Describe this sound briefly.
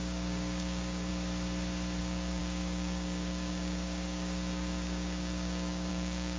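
Steady electrical mains hum with a layer of hiss, with no other sound. It dips out briefly a few times.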